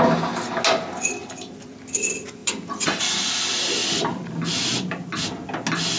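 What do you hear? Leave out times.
A 70-degree bowl hog cutter spinning in the VGS-20 machine, rough-cutting metal out of the intake valve bowls of a 454 big block Chevy cylinder head with a loud, steady cutting chatter.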